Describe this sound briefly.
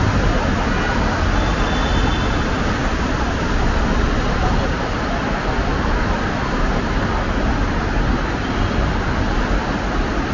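Steady city road traffic, with cars and motorbikes passing on a multi-lane road and tyres hissing on the wet surface.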